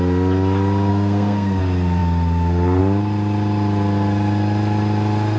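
Off-road 4x4's engine running at steady revs while the vehicle is bogged in deep mud. Its pitch sags about one and a half seconds in and recovers a second later, as if the engine is being loaded.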